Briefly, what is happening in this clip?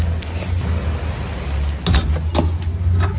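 Rope being pulled free of a quick-release knot on a trailer hitch receiver and dropped to the floor: a few short knocks and rustles.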